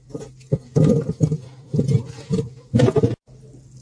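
Raw potato chunks scraped with a knife off a wooden cutting board into a stainless steel pot: a run of uneven knocks and clatters, about five clusters over three seconds. Water starts pouring into the pot right at the end.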